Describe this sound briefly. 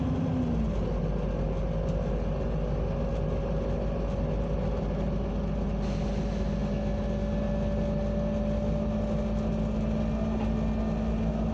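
Bus engine and drivetrain running, heard from inside the passenger saloon.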